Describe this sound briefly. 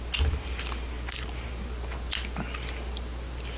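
A person chewing and biting food close to the microphone: many irregular sharp mouth clicks over a steady low hum.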